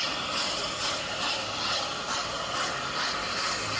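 Steam locomotive working slowly, its exhaust chuffing in a steady rhythm of about two to three beats a second over a hiss of steam.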